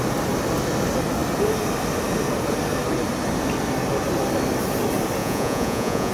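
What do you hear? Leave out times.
Steady background noise of a large hall.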